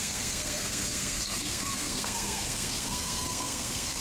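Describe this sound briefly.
Steady patter of water drops onto a pond surface, with scattered small plinks and clicks.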